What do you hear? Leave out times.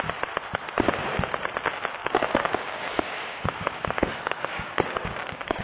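Aerial fireworks firing and bursting in quick succession.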